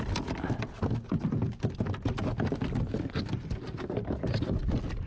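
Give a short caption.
Irregular knocks and clatter of a Skulldrag Nemesis landing net and a netted flathead being handled on a plastic kayak deck, the net frame and fish bumping against the hull.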